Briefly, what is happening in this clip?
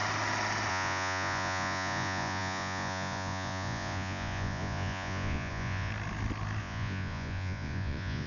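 Torpedo 9006A Special tractor's air-cooled diesel engine running steadily under load, pulling a three-furrow plough.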